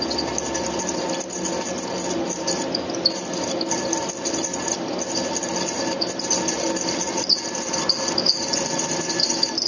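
Electric cooling fan on top of an HSD CNC spindle running with a steady hum and repeated short high squeaks and chirps, the tweaking, squeaking of a defective fan that is failing.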